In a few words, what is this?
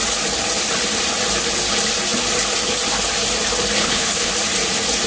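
shower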